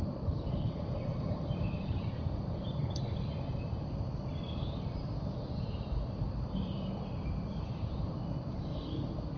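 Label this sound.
bird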